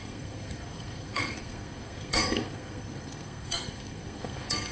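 Metal spoon clinking against a glass bowl as a chopped salad is stirred: sharp, ringing clinks roughly once a second, the loudest a little over two seconds in.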